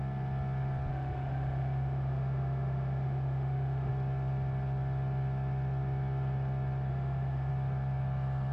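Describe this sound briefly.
Outboard motor running steadily at speed, pushing an inflatable boat through the water.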